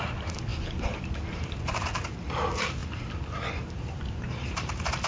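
A man's short, breathy exhales, a few over several seconds, as he strains through the last push-ups of a set.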